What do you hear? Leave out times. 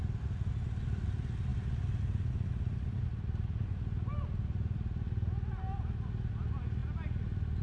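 Several motorcycles riding at low speed, their engines giving a steady low rumble.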